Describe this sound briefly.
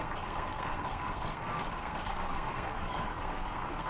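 Daiichi Seiko high-speed line recycler hand-cranked steadily at speed, its geared spool spinning as it reels in fishing line: a continuous mechanical whir.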